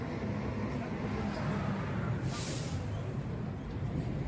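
Steady low rumble of a motor vehicle running close by, with road traffic noise and a brief hiss about two and a half seconds in.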